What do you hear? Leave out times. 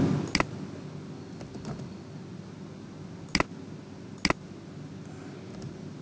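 Three sharp computer mouse clicks.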